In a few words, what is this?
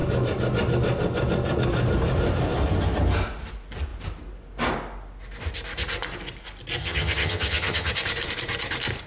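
MIG welder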